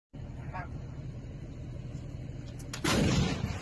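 A towed artillery howitzer firing a single round about three seconds in: one sudden, very loud blast whose low rumble dies away over about half a second, over a steady low background rumble.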